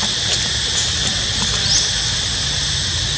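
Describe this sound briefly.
Steady outdoor insect chorus of crickets or cicadas, a continuous high-pitched hum.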